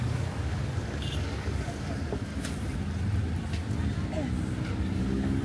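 Street traffic: a steady rumble of passing vehicle engines, with snatches of passers-by talking. About two-thirds of the way through, one nearby engine comes in and grows more prominent.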